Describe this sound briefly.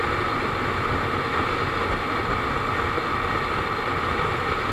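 Motorcycle cruising at steady highway speed: an even rush of wind over the microphone mixed with the engine running at constant revs.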